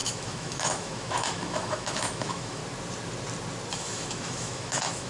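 Small loose metal parts of a Kodak Retina IIa camera (washers, a hooked part and a screw) clinking as they are picked out of a metal parts tin and set down on a work mat. A few separate sharp clicks over a faint steady hum.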